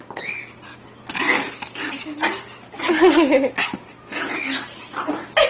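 Small Brussels Griffon puppy growling and yipping in play, in a string of short, rough bursts with brief pauses between.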